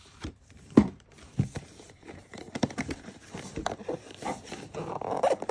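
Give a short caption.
Cardboard display box being slit open and its lid lifted by hand.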